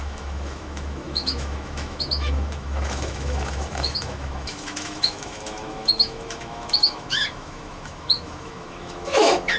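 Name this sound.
hare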